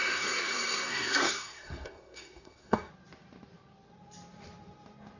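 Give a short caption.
Handheld electric air pump running steadily with a whining tone, blowing air into an inflatable vinyl paddling pool.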